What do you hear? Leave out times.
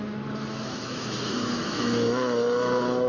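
Spec Miata's four-cylinder engine running at high revs under throttle while the car drifts, its pitch holding with brief dips and rises.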